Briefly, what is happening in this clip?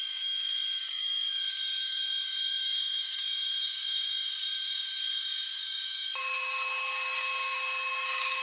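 TIG welding arc on stainless steel flat bar: a steady high hiss with fixed high-pitched whine tones.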